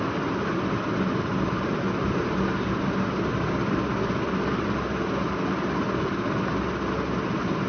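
Steady background noise: an even hiss with a low hum, unchanging throughout, with no distinct events.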